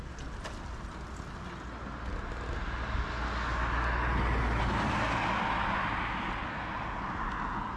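A car passing close by, its tyre and engine noise swelling to a peak a little past halfway through and then fading away.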